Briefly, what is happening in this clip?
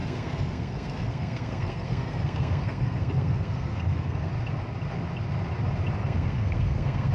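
Heavy rain pelting a car's windshield and roof, heard from inside the moving car, over a steady low rumble of tyres and wind.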